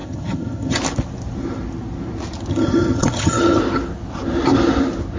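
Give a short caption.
Tools and gloved hands being handled: a handful of sharp clicks and light scraping over a faint steady background.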